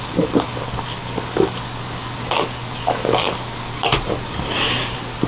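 A man drinking lager from a glass tankard: soft swallows and about ten short mouth and lip clicks scattered through the quiet, with a faint steady low hum underneath.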